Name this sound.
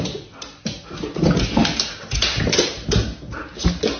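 dog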